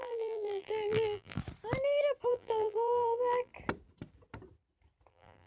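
A child's high voice singing held, wordless notes, then a few sharp clicks near the end as the phone is handled.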